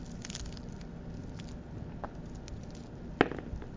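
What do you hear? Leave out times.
Pomegranate husk and pith being torn and picked apart by hand, arils pulled loose: faint crinkling and tearing with scattered small clicks and snaps.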